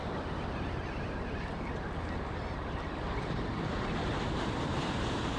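Gulf surf washing steadily around the wader, with wind rumbling on the microphone.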